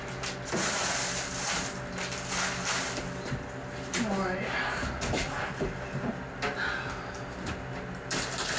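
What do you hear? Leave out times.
Kitchen handling sounds: scattered knocks, clatters and rustles of dishes, containers and food being moved on a counter.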